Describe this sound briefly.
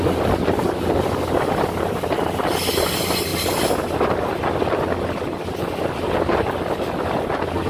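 Diesel-hauled passenger train running steadily, heard from an open carriage window: a low, steady engine hum under a continuous rumble of wheels on rail.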